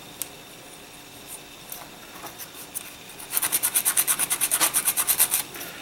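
Sanding stick rubbing back and forth over a hard styrene model-kit leg, smoothing down a seam step. A few faint scrapes at first, then from about halfway a fast, even run of short scratchy strokes for about two seconds.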